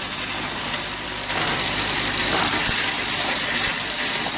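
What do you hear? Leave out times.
Automatic thermocouple-tip assembly machine running.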